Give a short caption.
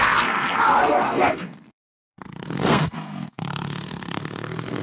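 Big cat roars and growls spliced together with abrupt cuts.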